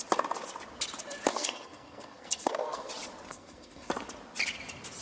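Hard-court tennis rally: four crisp racket strikes on the ball, about one every second and a half, with a short shoe squeak near the end.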